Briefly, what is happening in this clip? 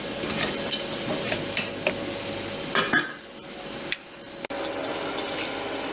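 Braised pumpkin and minced meat sizzling in a pot, with small utensil clinks against the pot as it is stirred.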